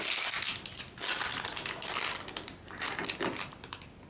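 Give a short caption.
Crunching of dry chocolate cereal squares being chewed, in irregular bursts of crackly crunches with short pauses between them.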